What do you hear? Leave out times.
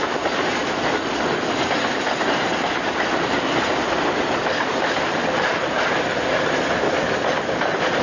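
A Jianshe (JS) class 2-8-2 steam locomotive hauling a heavy train of loaded coal hopper wagons past at close range. Steam hisses steadily and the wagons' wheels clatter over the rail joints.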